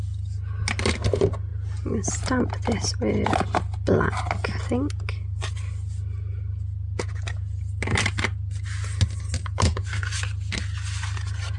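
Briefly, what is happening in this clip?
Hands handling card stock and small craft tools on a craft mat: a few sharp clicks and knocks.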